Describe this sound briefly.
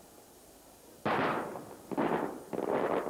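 Aerial firework shells bursting overhead: sudden booms, each with a short echoing tail.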